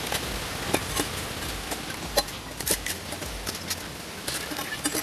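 Clay bricks knocking and clinking irregularly as they are stacked by hand into a dry-laid brick rocket stove, over a steady background hiss.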